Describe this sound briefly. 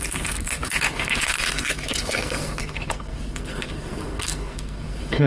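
Irregular clicks, knocks and light metallic clatter of hands working quarter-turn screws and handling the sheet-metal panels of a medical machine's pump assembly as it is freed and lifted out.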